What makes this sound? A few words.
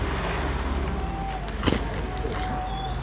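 eating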